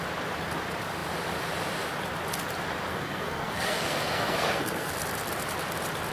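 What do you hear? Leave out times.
A person blowing into a smouldering tinder bundle held in the hands, coaxing the ember into flame: a breathy rushing sound.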